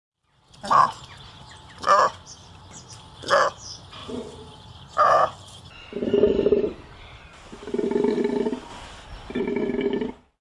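Golden takin calling: four short, sharp calls about a second apart, then three longer, lower calls of about a second each.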